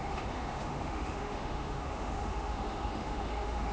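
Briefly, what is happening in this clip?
Birds chirping, with short calls coming again and again, over a steady outdoor background with a low rumble.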